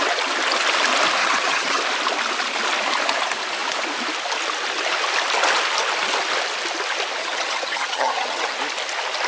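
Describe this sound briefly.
Shallow creek water sloshing and splashing as people wade and wrestle a snapping turtle out from under a root-tangled bank, over the steady rush of the stream. Several louder surges of splashing come and go.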